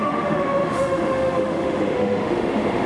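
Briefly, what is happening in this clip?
SBB Re 460 electric locomotive hauling double-deck coaches past at close range: a steady rumble of wheels on rail, with the locomotive's electric motor whine sliding slowly down in pitch.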